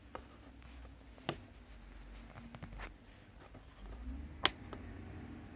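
A few sharp plastic clicks from the electric multi cooker's rocker power switch being pressed, the loudest about four and a half seconds in, with no hum from the cooker in between: it has no power.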